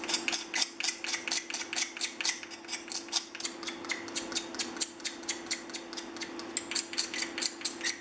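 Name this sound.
hand scraper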